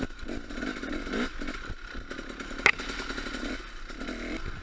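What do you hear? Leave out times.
Two-stroke dirt bike riding a trail, heard from a camera mounted on the bike.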